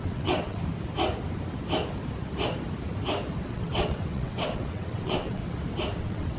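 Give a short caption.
Kapalbhati pranayama.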